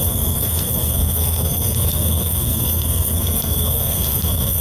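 Night insects chirping in a steady high-pitched chorus, with regular chirps about three a second.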